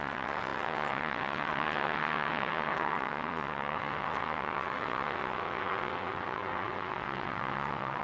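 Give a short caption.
Steady outdoor background: a low engine-like hum under an even rush of distant traffic, with little wind noise on the microphone.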